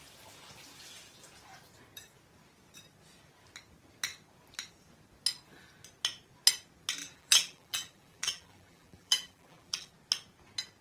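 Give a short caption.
Metal spoons clinking and scraping against china plates while people eat, in irregular bursts of sharp, ringing clinks.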